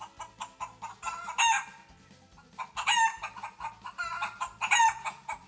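Chickens clucking: a run of short clucks, broken by three louder drawn-out calls about a second and a half apart.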